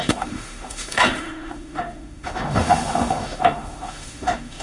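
Scattered small clicks and knocks of hands and a tool working the metal fittings on top of a gas water heater, the sharpest knock about a second in.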